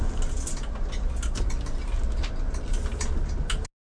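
Low rumble of a Mercedes van heard from inside its cabin, with scattered clicks and rattles. It cuts off suddenly near the end.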